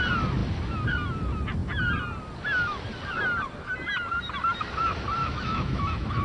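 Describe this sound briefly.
After a brief silence, birds call again and again with short falling cries over a steady rushing noise.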